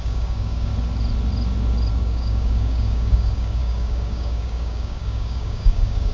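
Wind buffeting a GoPro's microphone as a steady low rumble, gusting harder about five and a half seconds in. A faint high chirp repeats about twice a second through the middle.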